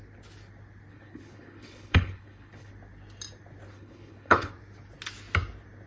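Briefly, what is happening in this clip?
A small spoon clinking against a ceramic sugar canister and a metal bowl as brown sugar is scooped out.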